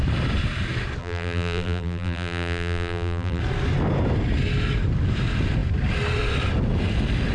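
Wind buffeting the microphone over water rushing and splashing along a sailboat's hull as it sails through a long, heavy swell, the hiss of spray surging and easing about once a second.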